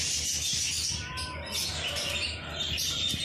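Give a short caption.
A dense chorus of small birds chirping and chattering.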